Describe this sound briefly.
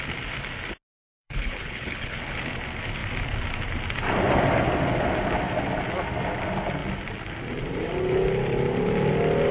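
Steady tyre and road noise of a car driving on rain-soaked, flooded pavement, heard from inside the cabin.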